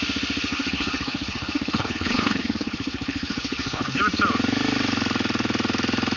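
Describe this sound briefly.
Kawasaki KLR650 single-cylinder four-stroke motorcycle engine, fitted with a 42 mm Mikuni flat-slide carburettor, idling at a stop.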